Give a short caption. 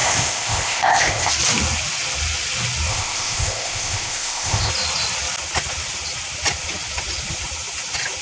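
Maandazi dough balls deep-frying in hot oil in a pan, a steady sizzle, broken by a few sharp knocks of the spoon against the pan.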